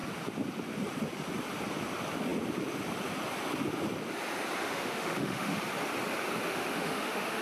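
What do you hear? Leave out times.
Strong wind buffeting the microphone, mixed with a rocky mountain stream rushing over stones.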